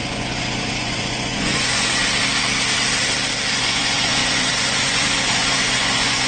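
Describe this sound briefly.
A small motor runs steadily throughout.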